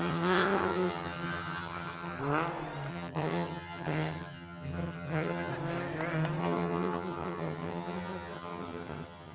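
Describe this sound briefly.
Rally car engine revved hard on and off.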